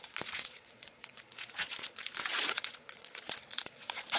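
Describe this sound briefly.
Epoch J.League trading card pack wrapper crinkling and tearing as it is ripped open by hand.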